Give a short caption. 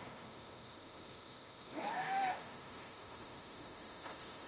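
Steady high-pitched drone of a chorus of insects in the trees.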